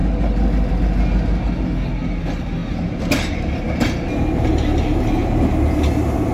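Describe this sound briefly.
Diesel-electric road-switcher locomotive running with a steady low rumble as it rolls slowly past pulling a caboose.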